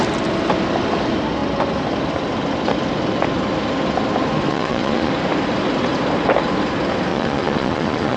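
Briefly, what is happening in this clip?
City street traffic noise: a steady rumble of road vehicles.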